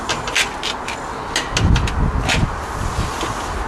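A handful of sharp clicks and knocks as a plastic humane mouse trap is handled against a wire cage, with a low scuffing rumble about two seconds in.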